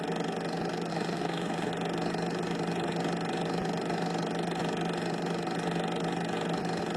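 Steady low hum with an even hiss, unchanging throughout; no train sound is heard, only the background noise of a soundless cine-film transfer.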